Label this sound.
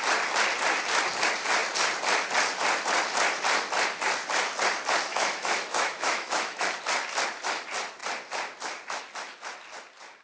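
audience applause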